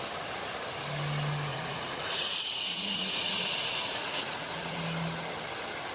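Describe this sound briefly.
Steady rushing of an illuminated rock waterfall into its pool.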